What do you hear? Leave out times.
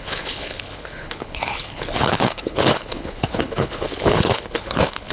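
Shaved ice with firmer chunks in it being eaten at close range: crisp, irregular crunches as bites are chewed and a spoon digs into the ice.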